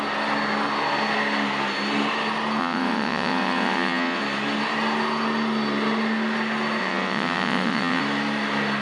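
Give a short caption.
Sanitaire SC679J commercial upright vacuum cleaner running steadily with a high whine.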